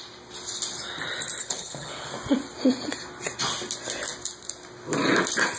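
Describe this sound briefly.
Small dogs playing: scattered light clicks, taps and scuffles of paws and a flung toy on a wood floor and rug.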